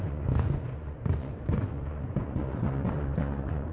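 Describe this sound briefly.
Aerial fireworks going off at the close of a finale barrage.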